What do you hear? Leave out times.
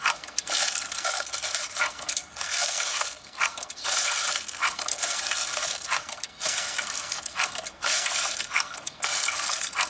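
Loose metal eyelets jingling and clinking continuously in the clear plastic hopper of a semi-automatic eyelet machine as they are worked down into its feed chute, filling the track before punching starts.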